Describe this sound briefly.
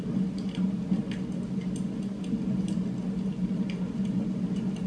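Steady low droning hum from an added ambient background-noise track.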